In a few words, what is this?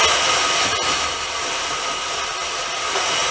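train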